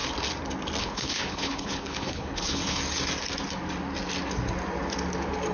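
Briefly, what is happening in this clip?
Clear plastic packaging bags crinkling and rustling as hands handle them, with short clicks and taps throughout.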